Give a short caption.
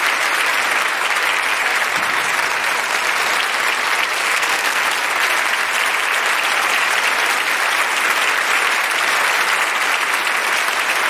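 Loud, steady applause from a large audience at the close of a choir performance.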